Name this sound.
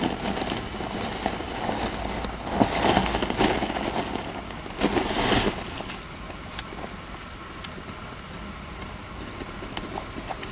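wood shavings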